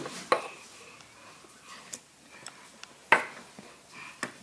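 Small hand-held objects knocked against a wooden table top by a toddler: a few sharp, irregular knocks, the loudest about three seconds in and two more close together near the end.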